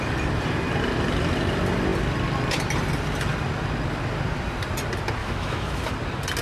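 Steady street traffic rumble, with a few sharp metallic clinks of utensils on steel pots and bowls, one about two and a half seconds in and a couple near the end.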